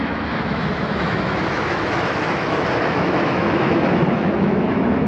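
A formation of BAE Hawk jet trainers flying past, their turbofan engines making a broad jet roar that swells and is loudest about three to four seconds in.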